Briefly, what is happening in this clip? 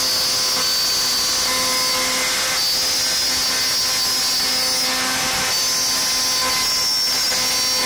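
CNC router spindle running and cutting wood, a loud, steady high-pitched whine over a constant rush of cutting noise.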